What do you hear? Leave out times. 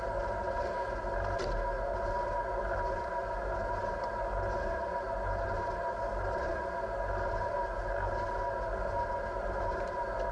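Turbocharged four-cylinder engine of a Mitsubishi Lancer Evo VII Group A rally car idling steadily while the car stands at the stage start.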